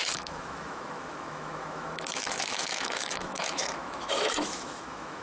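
Handling noise from a hand on the wooden board of a sewing machine's case: short bouts of scraping and rubbing, with one sharp knock a little past the middle.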